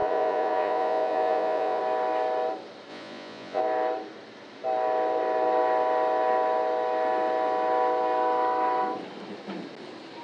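Locomotive air horn sounding a multi-note chord: a long blast, a short one and a final long blast, the closing part of the long-long-short-long signal for a road crossing. It is heard from inside a passenger car behind, over the steady rumble of the wheels on the rails.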